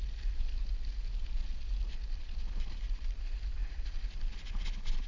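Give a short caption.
Wind buffeting the microphone of a bicycle's handlebar camera while riding on a snow-covered road: a steady, loud, low rumble that rises and falls unevenly.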